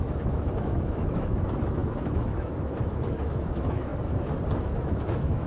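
Miniature railway train running along its track, heard from aboard an open passenger car: a steady rumble of wheels and carriages, with wind noise on the microphone.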